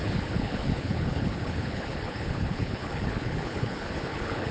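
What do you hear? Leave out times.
Ocean surf breaking steadily on the beach.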